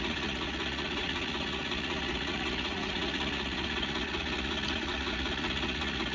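Swaraj tractor's diesel engine idling steadily.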